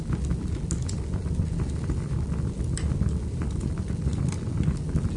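Crackling fire: a steady low rush with scattered sharp pops and snaps, one every second or so.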